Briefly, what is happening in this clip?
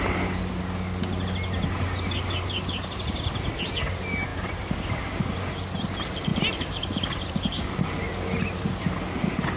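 Hoofbeats of a horse cantering over sand and turf, getting louder as it comes closer.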